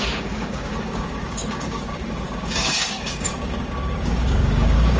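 A motor vehicle's engine rumbling low and steady, growing louder about four seconds in, with two brief hisses over it.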